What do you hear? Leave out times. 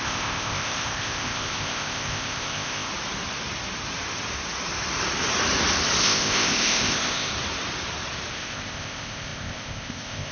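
Ocean surf breaking and washing in a steady rush.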